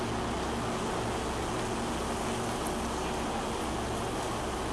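Steady low hum and rumble of electric trains at a station platform: a locomotive pulling slowly in beside a standing commuter electric train.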